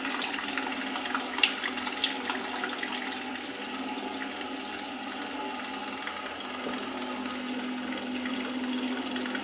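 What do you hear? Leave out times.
Lathe coolant pump running while a thin stream of coolant pours from the flexible nozzle and splashes onto the lathe, with a steady hum underneath and small scattered ticks of dripping.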